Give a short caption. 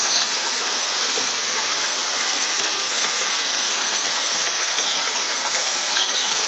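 Steady, even rushing noise like a flowing stream, unchanging throughout, with a few faint short chirps above it.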